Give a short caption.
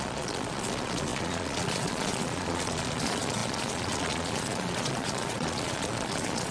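Caramel mixture bubbling and crackling steadily as it cooks.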